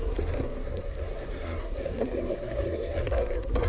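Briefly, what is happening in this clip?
Hardtail mountain bike rolling over a dry gravel and sand trail, heard through a handlebar-mounted camera: a loud, steady rumble of the tyres and frame, with many small clicks and rattles as the bike bounces over stones.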